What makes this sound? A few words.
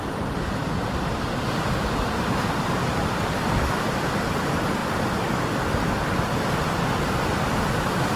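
ocean surf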